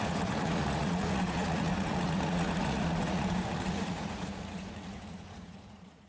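Pro stock pulling truck's engine idling steadily with a low drone. It fades out over the last few seconds into silence.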